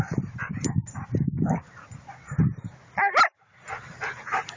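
German shepherds play-fighting, growling and barking in rough low bursts, with a short, loud high-pitched yelp a little over two and a half seconds in.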